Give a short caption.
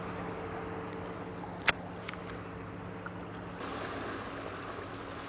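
Wind and small waves against a bass boat hull, under a faint steady hum from the boat's bow-mounted electric trolling motor.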